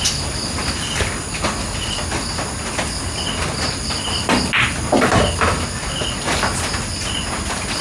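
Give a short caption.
Pool balls clicking.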